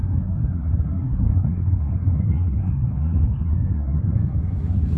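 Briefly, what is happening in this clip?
A steady low outdoor hum, with scattered short clicks and rustles.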